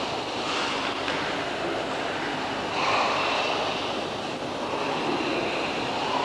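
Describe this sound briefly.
Steady hiss and rumble of a reverberant sports hall on old camcorder audio.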